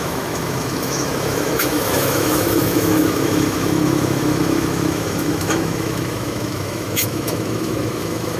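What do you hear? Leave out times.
Road traffic running steadily.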